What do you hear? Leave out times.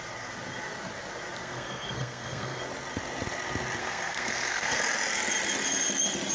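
Hornby Class 43 HST model train running along the track: a steady motor whine and wheel rumble on the rails.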